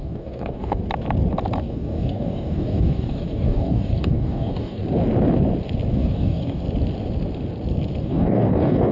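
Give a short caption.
Mountain bike rolling along a dirt trail: tyres running over loose dirt and gravel under a steady rush of wind on the microphone.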